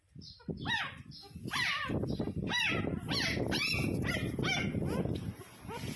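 Young puppy whining and yelping over and over in distress as it is picked up and held, short high cries that each fall in pitch, about two a second. Underneath is a loud rumbling handling noise close to the microphone.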